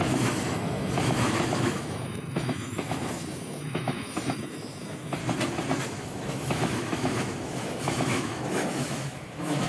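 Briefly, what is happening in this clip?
Container freight train hauled by an EF210 electric locomotive rolling past at speed: a steady rumble of wheels with rapid clicks over the rail joints.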